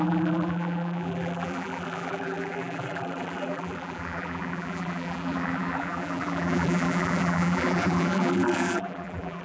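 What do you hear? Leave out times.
Rally cars passing at speed, engines revving hard up through the gears with the pitch dropping at each shift, in several passes joined by abrupt cuts.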